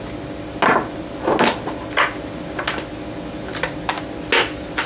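Irregular light knocks and clicks, about eight in five seconds, the first the loudest: 18650 lithium-ion cells and a wire being handled and the cells set down on a wooden workbench. A faint steady hum lies underneath.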